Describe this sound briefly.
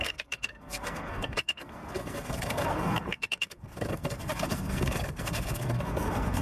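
Rusted rear brake disc of a BMW E46 being twisted and pulled off its hub by hand: metal scraping and rubbing, with a few short runs of quick metallic clicks.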